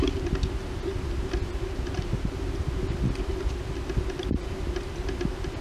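Snow shovel working deep snow: faint scraping and crunching with scattered small ticks, and one sharper thump about four seconds in, over a steady low hum.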